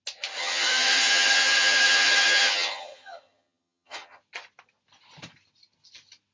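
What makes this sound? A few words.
hair dryer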